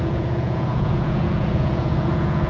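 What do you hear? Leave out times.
Southern Pacific diesel locomotives passing close under power: a loud engine drone with steady tones.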